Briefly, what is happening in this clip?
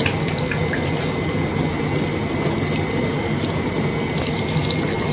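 Bathroom sink faucet running steadily into the basin. Scattered small splashes and clicks come through as hands are washed under the stream.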